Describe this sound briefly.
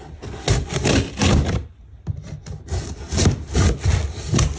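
A cardboard shipping box being opened by hand.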